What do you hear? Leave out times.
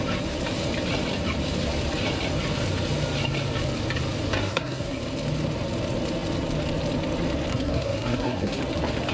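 Egg and diced ham sizzling in a hot iron wok, stir-fried for fried rice. A metal spatula and ladle scrape and clink against the wok in quick, uneven strokes.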